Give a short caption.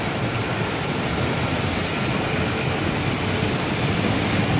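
YAOJIA YJP-900 folder gluer running: a steady mechanical rumble and whir from its rollers and belts, with a steady hum.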